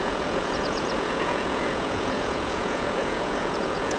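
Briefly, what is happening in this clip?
Steady outdoor background hiss with a few scattered sharp clicks.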